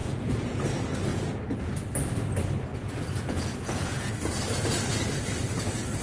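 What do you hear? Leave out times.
Norfolk Southern freight train rolling past with a steady low rumble, its wheels clicking over the rail joints again and again.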